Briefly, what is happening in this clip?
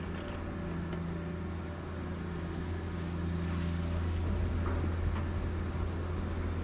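Doppelmayr UNI-G detachable chairlift drive terminal running: a steady machine hum with a low tone and overtones, with a few sharp clicks as chairs pass through.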